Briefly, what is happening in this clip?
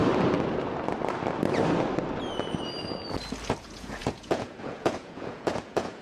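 A 16-shot, 25 mm consumer firework cake firing.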